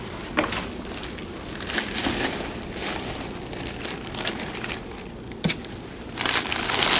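Plastic packing material in a cardboard box crinkling and rustling in irregular bursts as a kitten moves through it, growing louder and denser near the end.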